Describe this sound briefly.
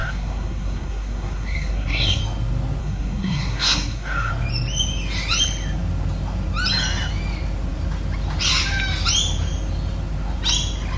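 Birds chirping and squawking: many short calls at irregular intervals, some sweeping up or down in pitch, over a low steady hum.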